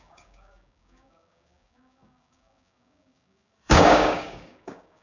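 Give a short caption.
A WASR AK rifle fitted with a KNS adjustable gas piston, fired slowly in semi-auto.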